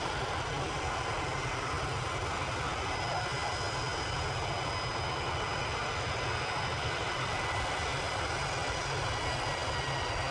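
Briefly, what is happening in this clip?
Boeing E-4B (747-based) jet taxiing.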